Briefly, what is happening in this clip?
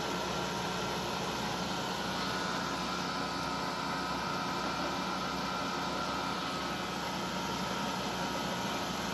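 Vertical lathe running steadily while its tool bit cuts a groove into a large rotating metal ring: a continuous machine drone with several steady whining tones.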